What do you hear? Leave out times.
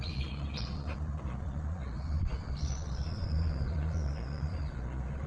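Golden retriever panting softly while birds call in short high chirps several times, some calls falling in pitch, over a low steady rumble.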